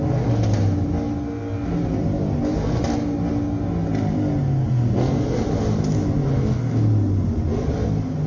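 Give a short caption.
Two Audi RS6 Avant twin-turbo V8s revving hard while parked, the engine note climbing and dropping again and again in a free-rev contest, with occasional sharp cracks from the exhausts.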